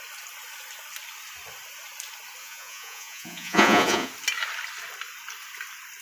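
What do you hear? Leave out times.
Cauliflower pakodas deep-frying in hot oil in an iron kadai.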